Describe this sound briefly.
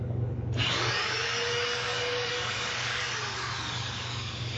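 Corded electric drill boring into the wooden top of a box.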